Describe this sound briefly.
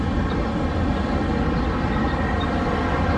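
Steady distant city traffic rumble.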